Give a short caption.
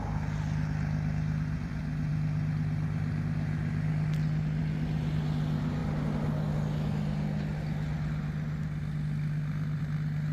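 The twin piston engines and propellers of a Cessna 402B taxiing, a steady low drone.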